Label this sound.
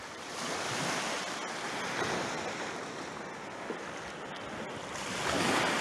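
ocean waves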